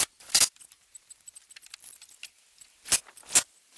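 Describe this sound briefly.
Hammer driving nails into rough-cut spruce-pine siding boards.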